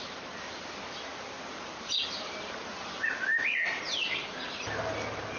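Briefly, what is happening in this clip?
A songbird singing in three short bursts of quick rising and falling chirps, over a faint steady high tone.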